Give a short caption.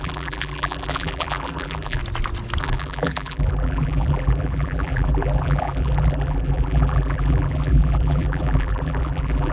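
Mute swans dabbling and splashing at the water's surface beside a boat, with quick wet clicks and trickling water.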